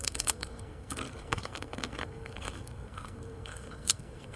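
Taco-flavoured Doritos tortilla chips crunching as they are bitten and chewed close to a microphone: a quick cluster of sharp crunches right at the start, then single crunches here and there as the chewing goes on.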